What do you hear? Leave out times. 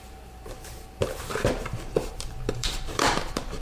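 Plastic wrap crinkling and tearing off a sealed 2016 Panini Phoenix Football trading-card box, with cardboard rustling and a run of sharp clicks and crackles as the box is opened and the packs are handled.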